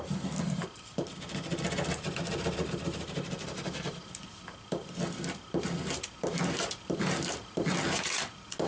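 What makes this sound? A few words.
scraper tool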